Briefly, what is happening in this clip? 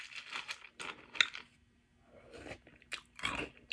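A person chewing mouthfuls of French Toast Crunch, a crisp sweetened corn cereal.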